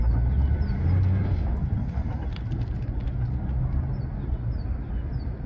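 Low, steady rumble of wind on the microphone, with a few faint, short, high chirps from a small bird.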